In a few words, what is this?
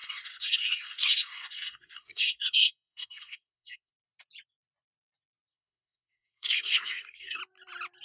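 budgie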